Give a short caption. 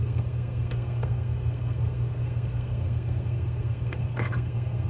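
Flat-blade screwdriver turning a slotted case screw into the metal body of an Olympic Zebra 4000 spinning reel.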